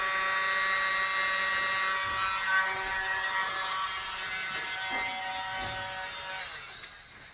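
A mini handheld electric leaf blower's small motor running with a steady whine, then dying away and stopping about six and a half seconds in.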